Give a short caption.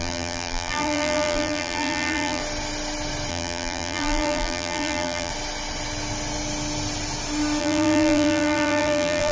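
CNC router spindle running at speed, its bit carving grooves and recesses into a solid wooden door panel. A steady high hiss runs throughout.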